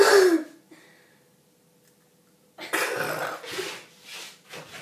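A girl gagging and coughing at a mouthful of barbecue sauce: a short loud groan that falls in pitch right at the start, a pause, then a longer spell of coughing and spluttering about three seconds in.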